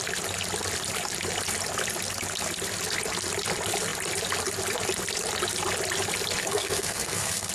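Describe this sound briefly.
A steady stream of water pouring from a pipe into a partly filled plastic bucket, splashing continuously.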